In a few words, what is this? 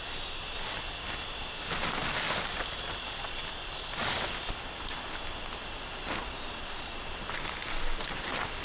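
insects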